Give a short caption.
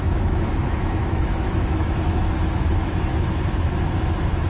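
Steady tyre and road rumble with wind noise inside a Tesla electric car's cabin, cruising on a highway at about 60 mph.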